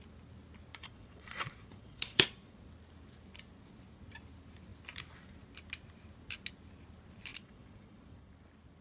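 Thin plastic clamshell packaging of a RAM module clicking and crackling as it is handled and turned over: a scattered string of short sharp clicks, the loudest about two seconds in.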